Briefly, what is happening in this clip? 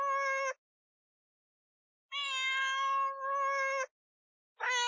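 Domestic cat meowing over and over.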